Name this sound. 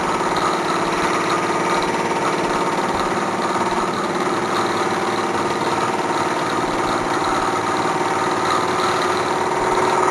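toy steam engine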